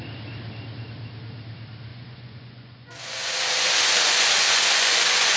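O-gauge three-rail model train, a diesel locomotive pulling freight cars, rolling round a curve of track: a steady rush of wheels on rail that comes in about three seconds in and grows louder as the train nears. Before it there is a fading low hum.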